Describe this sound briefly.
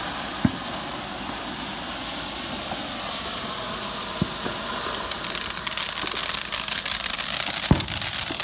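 Ground fountain fireworks spraying sparks with a steady hiss.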